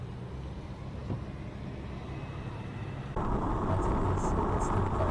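Steady road and engine rumble heard inside a moving car. About three and a half seconds in it cuts suddenly to louder, hissier road noise from a car travelling at highway speed.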